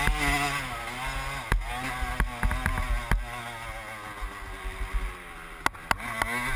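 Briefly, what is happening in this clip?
Dirt bike engine revving up and down over and over as the rider opens and rolls off the throttle around a motocross track, heard close from the rider's helmet, with scattered sharp knocks.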